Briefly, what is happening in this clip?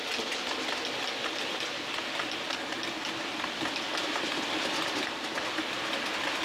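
Model train running on its track: a model steam locomotive hauling Pullman coaches, wheels rattling with a rapid run of fine clicks over the rail joints and a steady hiss of rolling.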